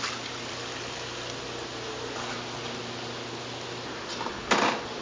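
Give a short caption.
Steady motor hum from workshop machinery.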